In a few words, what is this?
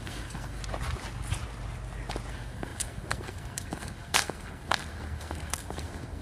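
footsteps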